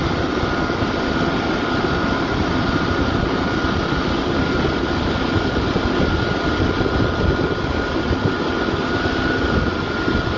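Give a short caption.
CIFA truck-mounted concrete boom pump running steadily as its hydraulic boom unfolds: a constant engine and machinery drone with a steady high whine throughout.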